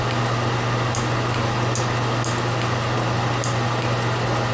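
Homemade rotary-displacer Stirling engine running slowly and weakly, its moving parts giving light, irregularly spaced ticks over a steady low hum.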